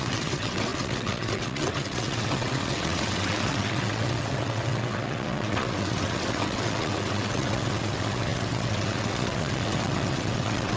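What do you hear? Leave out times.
Avro Lancaster bomber's Merlin V12 piston engines running at idle on the ground.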